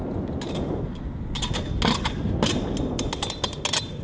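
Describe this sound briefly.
Stunt scooter riding: a steady rolling rumble of the wheels on concrete.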